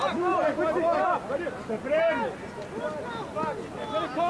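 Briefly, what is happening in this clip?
Indistinct shouting and calls from lacrosse players and coaches during play, several voices overlapping with no clear words.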